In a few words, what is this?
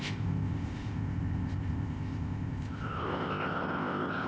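flame torch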